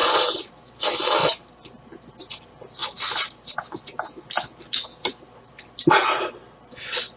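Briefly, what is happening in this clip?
A man slurping instant ramen noodles in several noisy pulls.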